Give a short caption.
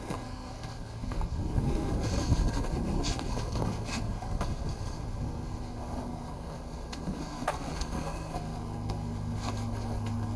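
Motorboat engine idling steadily with a low hum, with a few sharp knocks and clicks from the canopy frame and fittings being handled on board.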